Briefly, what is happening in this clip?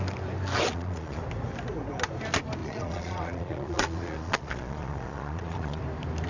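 Night street ambience: a steady low engine hum with faint voices in the background.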